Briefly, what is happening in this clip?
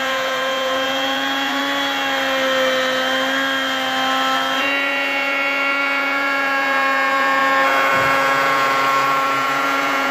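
Electric wood router's motor running with a steady whine.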